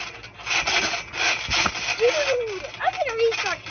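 A trampoline being bounced on, with a rasping rub roughly once a second as the mat flexes under the jumper. Faint voices in the second half.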